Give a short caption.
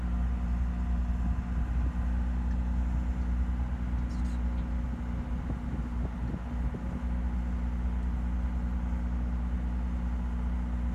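Heavy-equipment diesel engine idling steadily with a low, even hum.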